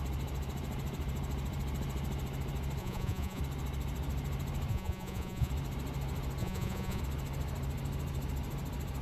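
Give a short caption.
Helicopter in flight heard from inside the cabin: the engine and rotor make a steady, loud low drone that does not change.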